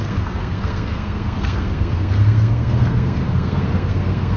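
Low, steady rumble of road traffic on the bridge overhead, swelling for about a second a couple of seconds in as a vehicle passes, over the wash of river and wind.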